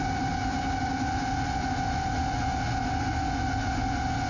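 Five-inch FPV racing quad's brushless motors (XING X2207 2450KV) and propellers whining at a steady pitch, heard from the onboard camera along with the rush of wind over the quad.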